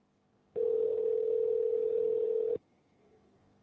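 Telephone line tone: one steady beep about two seconds long that starts and cuts off abruptly, heard over the phone line as the insulting call ends.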